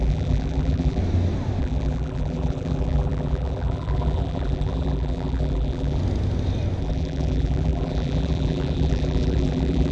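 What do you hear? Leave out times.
Road traffic.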